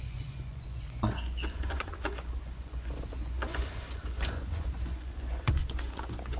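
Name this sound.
hand handling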